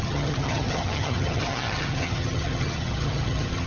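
A dog treat being broken into small pieces between the fingers, with a short crackling crumble about two seconds in, over a steady low hum.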